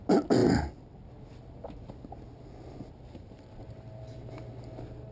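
A person clearing their throat, three short rough bursts in the first second, followed by faint background noise.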